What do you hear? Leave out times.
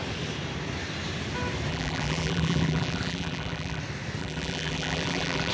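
Busy city road traffic: a steady mix of engine and tyre noise from cars, buses, auto-rickshaws and motorbikes.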